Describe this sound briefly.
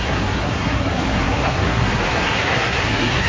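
Road traffic running steadily along a busy street, with a continuous low engine rumble and general street hubbub.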